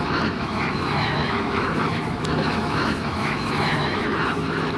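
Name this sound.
motor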